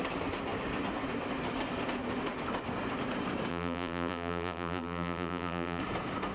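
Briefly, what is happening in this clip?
A steam locomotive hauling a passenger train approaches.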